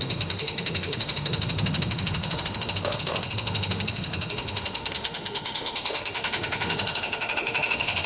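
Roundhouse Engineering Jack 0-4-0 live-steam garden railway locomotive chuffing rapidly and evenly as it hauls a train of wagons past. A single brief knock a little over two and a half seconds in.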